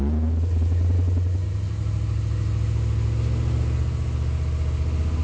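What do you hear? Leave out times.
1968 Chevrolet C10 pickup's engine running while driving, heard from inside the cab.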